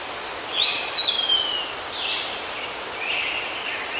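Bird-like whistles and chirps over a steady hiss, with one long whistle that rises, then slides downward about a second in, and short high chirps near the end.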